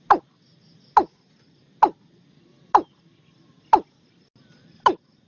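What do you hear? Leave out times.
Watercock calls.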